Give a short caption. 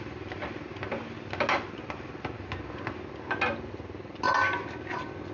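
Metal spatula knocking and scraping on a tawa while a paratha is pressed and turned on it: a few light knocks.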